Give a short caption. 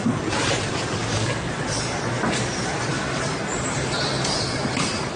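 Outdoor ambience in trees: a steady hiss with a few faint high bird chirps and several sharp clicks.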